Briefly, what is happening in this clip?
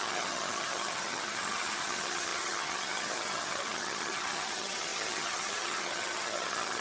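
Handheld hair dryer blowing.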